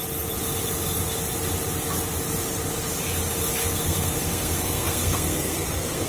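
Swistek RB20Y CNC Swiss-type lathe running under power: a steady hiss with a low hum and a faint steady tone, with no cutting or impacts.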